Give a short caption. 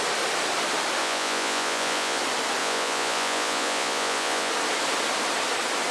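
Jōren Falls and its rocky stream: a steady rush of falling and flowing water.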